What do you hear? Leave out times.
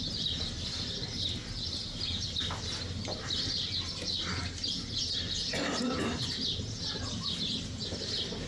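Birds chirping continuously in a dense chorus of short, high calls.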